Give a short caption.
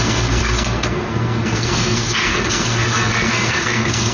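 Steel parts clinking and clattering as they are picked from a bin and set into a welding jig.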